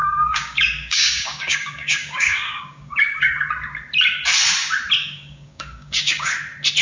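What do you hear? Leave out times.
Pet budgerigar warbling and chattering: a quick run of chirps and squawks.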